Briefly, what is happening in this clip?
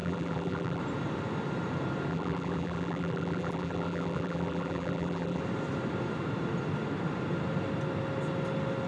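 Steady airliner cabin noise: an even rush with a low hum and two faint steady tones, heard inside the cabin before takeoff.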